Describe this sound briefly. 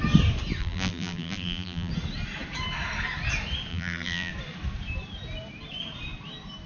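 Several birds chirping and calling on and off.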